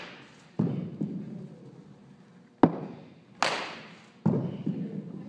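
Bat hitting a ball twice, each sharp crack echoing in the gym, and each followed a moment later by a duller thud. A short sharp click comes just before the second hit.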